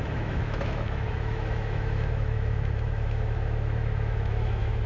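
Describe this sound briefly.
Motorcycle engine running under way at a steady speed.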